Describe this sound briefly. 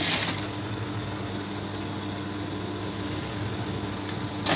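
JACK industrial lockstitch sewing machine: its motor hums steadily.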